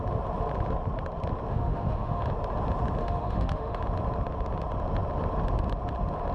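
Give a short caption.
Road noise from a moving road bike: wind rushing over the microphone of a bike-mounted camera and tyres running on asphalt.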